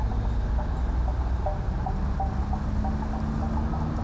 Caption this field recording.
wind rattle, yellow-orange butterflies, cars, tractor, crickets, human voices